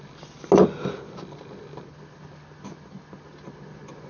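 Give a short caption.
Scattered sharp clicks and knocks of a wooden Japanese block plane being handled as its steel blade and chip breaker are refitted into the wooden body.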